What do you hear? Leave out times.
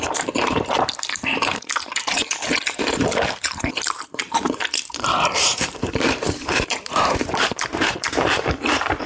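Close-miked eating: a person chewing and biting food, with many small, irregular crunching clicks.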